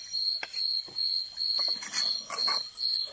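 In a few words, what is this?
cricket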